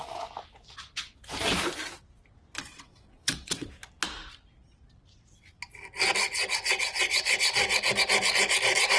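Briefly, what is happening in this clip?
Rapid back-and-forth scraping of a wooden stick over the stamped steel handle of a hoof knife, coming in runs with short gaps.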